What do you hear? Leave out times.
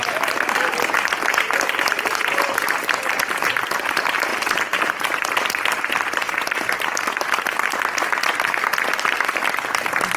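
Audience applause.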